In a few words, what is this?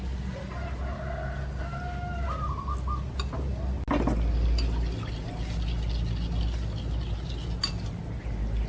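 birds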